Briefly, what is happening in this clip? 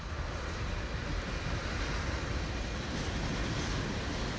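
Freight train of ethanol tank cars rolling past at speed: a loud, steady noise of steel wheels running on the rails.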